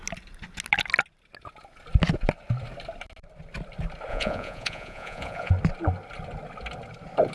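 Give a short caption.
Muffled underwater water noise heard through a submerged camera: gurgling and sloshing water, with scattered clicks and knocks throughout.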